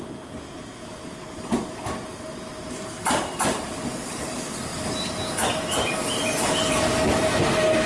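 JR East E493 series electric traction car, towing an EF81 electric locomotive, rolling slowly along the platform and growing louder as it nears. Its wheels clack sharply over rail joints, a couple of times around the middle, with a thin steady squeal that strengthens near the end.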